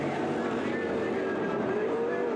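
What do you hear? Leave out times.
A pack of Super Stock dirt-track race cars with V8 engines running laps together in a loud, continuous drone. Several engine notes overlap, their pitch rising and falling as the cars go through the turns.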